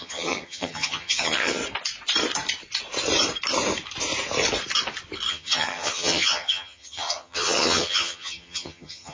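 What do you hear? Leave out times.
Two people loudly slurping noodles with chopsticks in long, irregular bursts.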